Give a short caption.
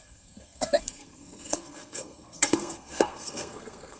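Green papaya and chicken curry cooking in a metal pan over a wood fire, with scattered knocks of metal utensils against the pan.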